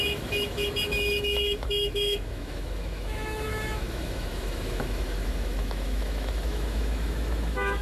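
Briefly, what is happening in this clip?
Steady low engine and road rumble from inside a vehicle moving through dense traffic.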